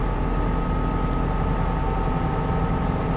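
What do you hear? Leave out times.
Interior running sound of a city route bus under way: engine and drivetrain running with road noise, their whining tones sliding slowly up and down in pitch as the bus changes speed.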